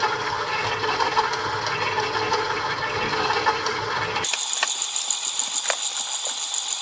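KitchenAid stand mixer running steadily on low speed, its whisk beating cream cheese and sugar in the stainless steel bowl. About four seconds in, the sound suddenly turns thin and hissy, with a few clicks.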